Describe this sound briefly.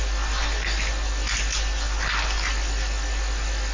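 Scattered computer keyboard keystrokes.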